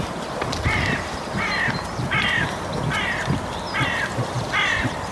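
A crow cawing six times in an even series, about one caw a second, with soft low thumps underneath.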